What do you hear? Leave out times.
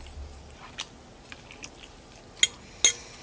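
Close-up chewing of a salad of spinach, cucumber and chicken, with scattered short clicks and crunches.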